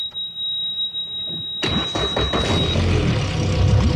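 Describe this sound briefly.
Boat outboard motor being started: a steady high-pitched warning beep sounds as the ignition is switched on.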